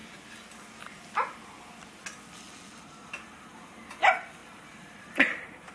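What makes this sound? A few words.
cat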